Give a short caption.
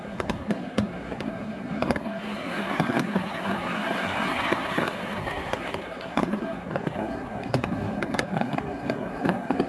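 Fireworks display: aerial shells bursting in a steady, irregular run of bangs over a continuous rumble.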